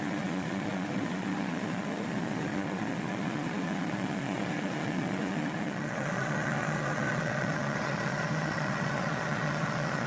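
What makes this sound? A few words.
fire truck engine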